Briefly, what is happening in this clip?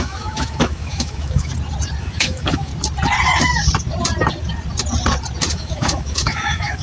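Soft clicks and knocks of raw fish slices being set down in an aluminium wok.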